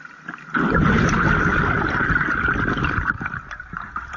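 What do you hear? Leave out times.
Scuba diver breathing through a regulator underwater: a short hissing inhale.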